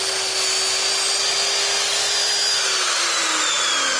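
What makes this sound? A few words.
miter saw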